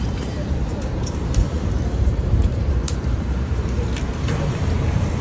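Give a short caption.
Street ambience: a low rumble of road traffic, mixed with handling noise from a phone rubbing against netting and fabric, and a few sharp clicks.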